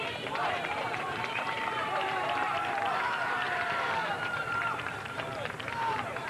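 Spectators and players shouting during a soccer game. Several voices overlap, with long drawn-out yells in the middle.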